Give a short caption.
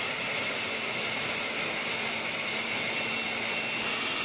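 Countertop blender running at steady speed, puréeing kale, fruit and coconut water into a smoothie: a loud, even motor whine.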